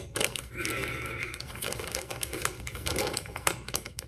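Metal surgical instruments being handled and opened, giving scattered irregular clicks and light rattles.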